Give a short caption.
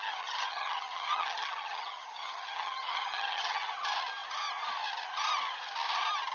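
A flock of common cranes calling in flight, many loud trumpeting calls overlapping without a break.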